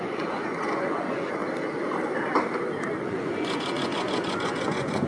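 Outdoor athletics-ground ambience: a steady murmur of distant spectators' chatter, with a sharp click about two seconds in and a brief louder swell near the end.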